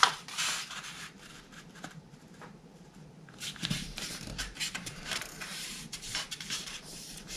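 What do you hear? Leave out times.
A sheet of construction paper being folded on a table: it rustles and slides, and a hand rubs along the fold to crease it in irregular scratchy strokes.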